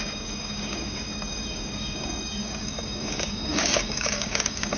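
A plastic bag crinkling briefly about four seconds in, over a faint steady high-pitched whine from the DP-4 roentgenmeter's running blocking oscillator.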